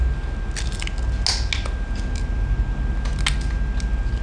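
Samsung Galaxy Z Flip 5's hinge being folded open and shut after a dust test: scattered gritty clicks and small crunches from dirt in the hinge, the sharpest about one and a half seconds in, over a low steady hum.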